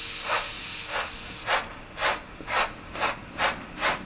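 Sound decoder of a Märklin H0 model of the Bavarian S 3/6 express steam locomotive playing steam exhaust chuffs over a steady hiss. The chuffs come about two a second and quicken slightly.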